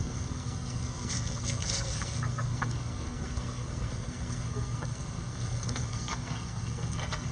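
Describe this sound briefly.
Bantam chickens (lavender Old English Game bantams) clucking softly.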